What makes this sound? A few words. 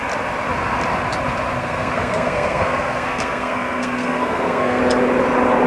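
helicopter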